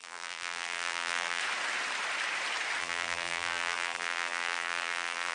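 Audience applause, starting right after a moment of silence and swelling within about a second to steady clapping.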